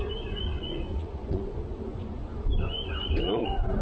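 A songbird calling twice, each time a quick run of short high chirps, over a steady low outdoor rumble.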